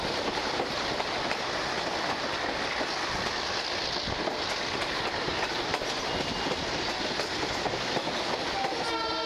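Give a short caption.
Passenger train running along the track, heard from an open carriage window: a steady loud rumble and clatter of wheels on rails.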